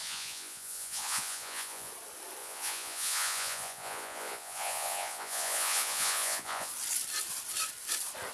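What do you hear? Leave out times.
Water jetting from a hose-end spray wand onto a car's windshield and hood: an uneven hiss and spatter of spray on the body panels, swelling and fading as the jet moves across the car.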